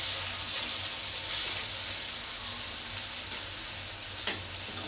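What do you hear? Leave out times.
Thin slices of pointed gourd (potol) sizzling in hot oil in a steel kadai, a steady hiss, with a few light scrapes of the metal spatula against the pan.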